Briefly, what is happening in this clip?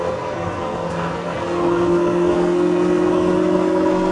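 Ferrari V8 race-car engine heard from inside the cockpit at racing speed.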